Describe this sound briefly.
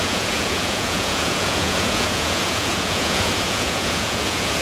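River Orchy rapids and falls: a steady, dense rush of white water.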